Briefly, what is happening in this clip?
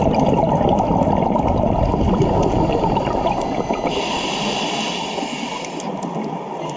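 Scuba regulator breathing heard underwater.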